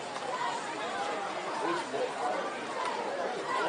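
Crowd chatter at a football game: many voices of spectators and sideline players talking and calling over one another, with no single voice standing out.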